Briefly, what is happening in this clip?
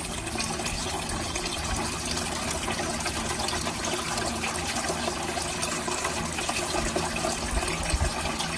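Tiered garden water fountain running, water spilling from its top tier into the basin below in a steady splash.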